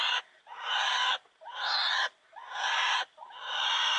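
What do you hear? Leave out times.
Bird calls repeating in a steady rhythm.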